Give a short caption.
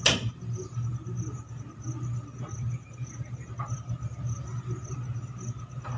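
A cricket chirping steadily in quick, even pulses over a low steady hum.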